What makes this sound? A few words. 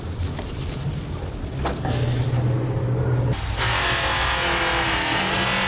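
sandpaper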